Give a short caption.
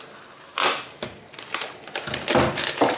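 Plastic packaging crinkling and crackling as a Lego polybag is handled and pulled free of a magazine cover. The sharp crackles come irregularly.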